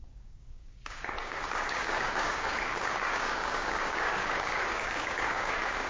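Audience applause breaking out about half a second in and continuing steadily, a dense patter of many hands clapping.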